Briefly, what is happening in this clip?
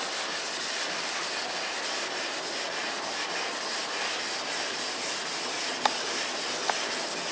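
Wet sanding by hand: sandpaper on a sanding block rubbing over the wet painted body panel of a 1993 Mustang GT, a steady scratchy hiss.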